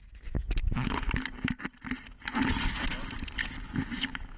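Kayak paddle working the water from an inflatable kayak: splashing and dripping from the blades in two longer stretches, with many sharp clicks and knocks between them.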